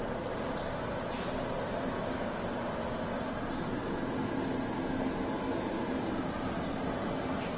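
Metal color sorting machine running, a steady mechanical noise with a faint low hum.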